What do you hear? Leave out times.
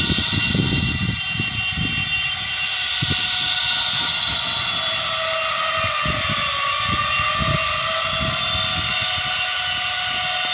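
A small multirotor drone's propellers whining in several steady tones that waver slightly in pitch, with an uneven low rumble underneath.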